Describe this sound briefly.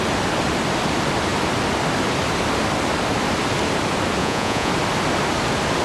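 Rushing river water, a loud steady noise with no breaks.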